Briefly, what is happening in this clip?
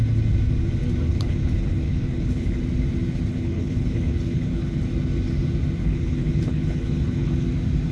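Steady low rumble inside the cabin of a Boeing airliner taxiing after landing, its jet engines at idle, with a faint steady hum over it.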